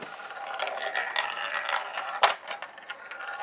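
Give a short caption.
A marble rolling round the track of a 3D-printed plastic marble run.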